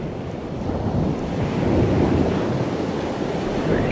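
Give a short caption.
Ocean waves washing on a shore: a steady rush of surf that swells and eases in slow surges.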